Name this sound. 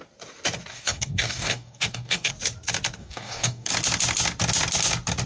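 typewriter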